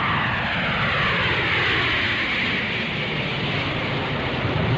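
Airplane flying past: a loud, steady engine rush with a whine that falls in pitch as it goes by.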